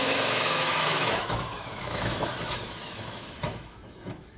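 Power drill driving a hole saw through a wooden wall: a loud, steady motor whine mixed with cutting noise that stops about a second in. A few light knocks follow.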